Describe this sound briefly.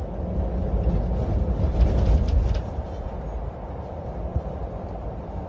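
Inside a moving bus: steady engine drone and road rumble in the cabin.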